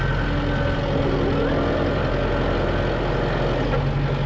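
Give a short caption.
Diesel engine running steadily under load. Its pitch rises and drops back several times as it is revved and eased off.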